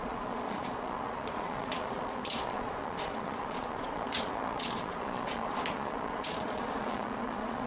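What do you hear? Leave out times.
Plastic pony beads clicking as thread is pulled out of a peyote-stitch kandi panel: a scattering of sharp, separate clicks over steady room noise.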